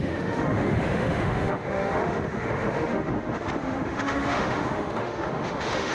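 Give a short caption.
Kawasaki Ninja motorcycle engine accelerating on the open road, its pitch rising, with wind rushing over the microphone.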